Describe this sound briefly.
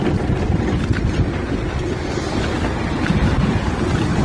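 Shopping trolley rolling over car-park tarmac: a steady rumble from its wheels with a few short rattles and knocks.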